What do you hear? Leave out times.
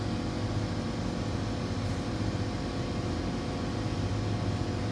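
Steady machine hum with several constant tones from the paint spray booth's ventilation and equipment.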